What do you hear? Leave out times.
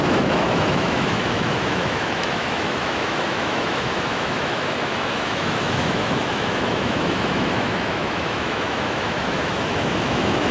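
Steady rushing noise of breaking surf and wind over the microphone of an iPod camera carried aloft on a kite, swelling and easing slowly.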